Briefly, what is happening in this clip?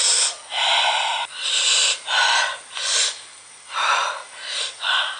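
A person's breathy gasps and hisses, about eight short ones in a row.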